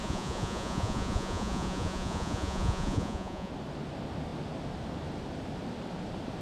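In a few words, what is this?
wind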